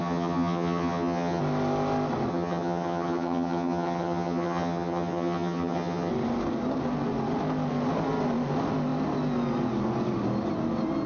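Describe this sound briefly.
A Stock Car Brasil race car's engine running at low, fairly steady revs.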